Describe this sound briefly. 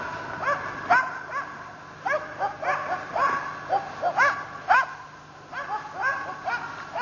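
Karelian Bear Dog bay-barking at a brown bear.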